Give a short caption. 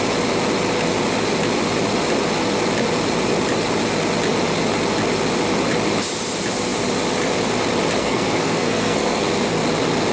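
A fire engine's pump engine runs steadily at pumping speed, supplying the hose line: a loud, even roar with a steady hum.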